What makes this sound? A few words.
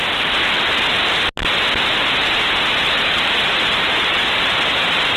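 static noise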